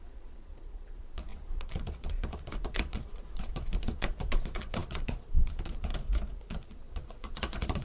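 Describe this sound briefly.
Typing on a computer keyboard.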